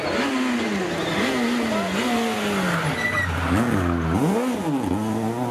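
Abarth Grande Punto rally car's engine at high revs as it comes toward the bend. It drops its revs with several sharp rises and falls in pitch about four to five seconds in, throttle blips on downshifts while braking, then climbs in revs as it accelerates out.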